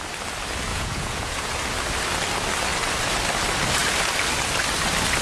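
Heavy tropical rain falling on rainforest foliage, a steady hiss that grows slowly louder.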